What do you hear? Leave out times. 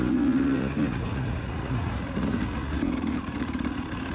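Dirt bike engine running hard on a trail, its note climbing and falling again and again as the throttle is opened and rolled off.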